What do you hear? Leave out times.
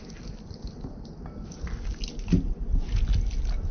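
Hands squishing and turning marinated thick-lipped grey mullet fillets in a glass bowl, with soft wet squelches and small knocks.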